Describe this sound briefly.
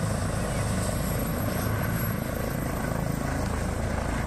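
Airbus H135 trauma helicopter's rotor and twin turbines running loud and steady during takeoff.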